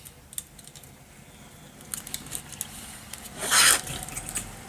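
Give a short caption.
Hands handling a plastic panel of PC cooling fans and their wiring: light clicks and plastic rattles.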